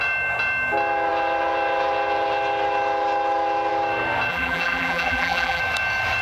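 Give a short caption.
Level-crossing warning bell ringing steadily in a quick regular pulse. Over it, the approaching Canadian Pacific freight locomotive's multi-note air horn sounds the crossing signal.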